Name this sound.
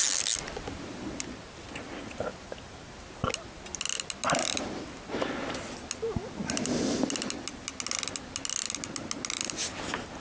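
fishing reel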